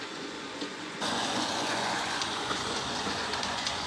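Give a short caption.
Small electric motor of a model railway railcar whirring as it runs, with fine clicking of its wheels on the track.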